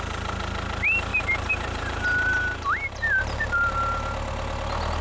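Tractor engine running steadily with a low drone. A few short whistle-like notes that rise and fall come over it from about a second in to past four seconds.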